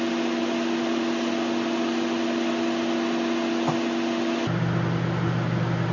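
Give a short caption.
Steady hum of a laminar flow hood's blower fan, with a few held tones over an even rush of air.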